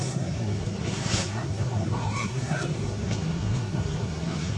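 A steady low rumble, with a few short high squeaky calls rising and falling in pitch about halfway through.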